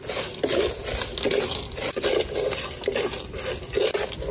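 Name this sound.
wok stirring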